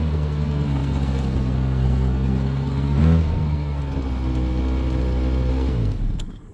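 A small outboard motor on a dinghy runs steadily, revs up briefly about halfway through, then is shut off, its pitch sinking as it winds down and stops about five and a half seconds in. After that only faint water and wind noise remain.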